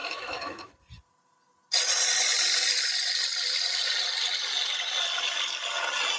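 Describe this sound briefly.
Gouge cutting into a spinning wooden bowl blank on a wood lathe: a steady hiss of shavings being cut, in passes from the rim down toward the centre that fall in pitch through each pass. Three brief silences break the passes, where the tool is lifted off the wood.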